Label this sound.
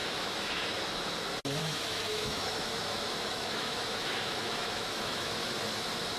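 machinery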